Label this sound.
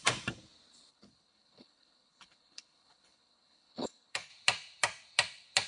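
wood chopping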